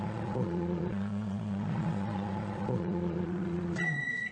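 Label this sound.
microwave oven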